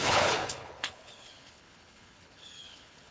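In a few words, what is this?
pistol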